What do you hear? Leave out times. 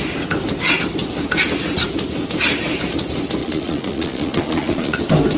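Milking parlour machinery running: a steady low hum from the milking system, broken by irregular short hisses of air and clicks as teat-cup clusters are put on the cows' udders.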